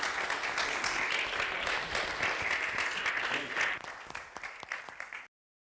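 Audience applauding, a steady dense clapping that is cut off abruptly about five seconds in.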